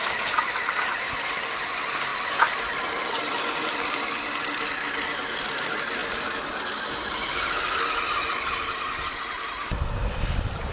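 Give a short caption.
Electric motor and gearbox of a scale RC off-road truck whining as it crawls through mud and water, the pitch wavering with the throttle, with a few sharp clicks.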